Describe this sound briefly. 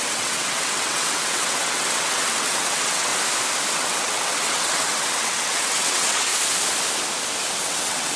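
Ocean surf breaking and washing up a sandy beach: a continuous rush of water that swells and eases as each wave comes in.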